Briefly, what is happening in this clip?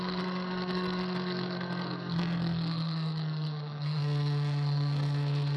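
Motorcycle engine running under way at a steady cruise.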